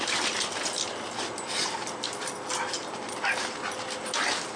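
German shorthaired pointers scuffling in play over a toy, with two short dog vocal sounds near the end, about a second apart.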